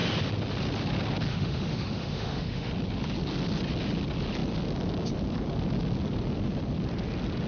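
A steady, dense low rumbling roar with no clear pitch, holding at an even level throughout.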